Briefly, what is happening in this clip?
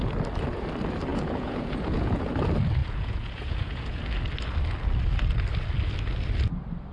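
Knobbly 29er mountain-bike tyres rolling over a gravel track, a steady rough noise with many small crunches and clicks, mixed with wind on the microphone.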